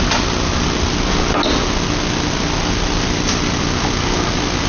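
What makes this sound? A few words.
keyboard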